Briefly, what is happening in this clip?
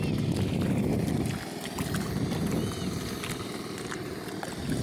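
Wet mud and water in a flooded rice paddy squelching and sloshing as it is worked by hand and waded through, with many small wet clicks.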